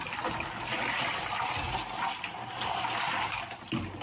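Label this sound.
hammer on ice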